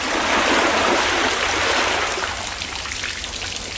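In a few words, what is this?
rain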